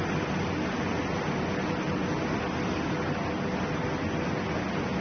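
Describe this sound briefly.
Steady machine noise from investment-casting shell-making equipment running, the slurry tank and sanding machine, with a faint steady hum under it.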